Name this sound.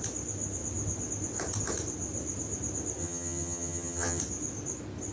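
cricket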